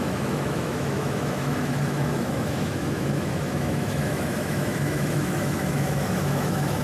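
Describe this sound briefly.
Wood pellet burner firing a steam boiler.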